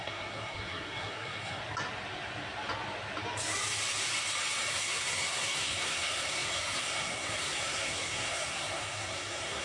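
Milk poured from a steel pot into a hot kadhai of roasted butter-and-flour roux: a loud hiss and splash starts suddenly about three and a half seconds in as the milk hits the hot pan, then slowly fades as the pan fills.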